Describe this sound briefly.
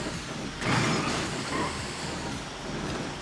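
A heavy vehicle's engine running low and steady on a steep descent.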